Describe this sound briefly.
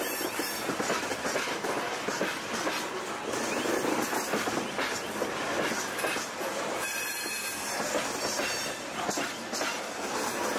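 Freight wagons rolling past on steel rails: a steady clatter of wheels over rail joints, with thin high wheel squeal coming and going.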